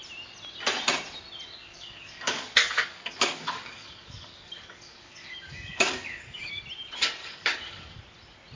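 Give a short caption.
Level crossing closing.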